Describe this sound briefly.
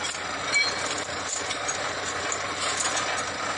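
Steady mechanical drone, like an engine idling in the background, with a few faint clicks.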